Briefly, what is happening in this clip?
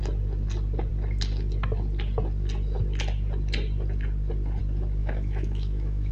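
Close-miked chewing of chow mein noodles, with many short, wet mouth clicks and smacks scattered irregularly through it, over a steady low hum.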